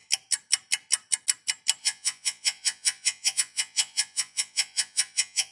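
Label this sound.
ticking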